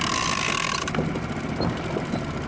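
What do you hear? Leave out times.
Big-game fishing reel being cranked against a heavy fish, with irregular mechanical clicking and creaking.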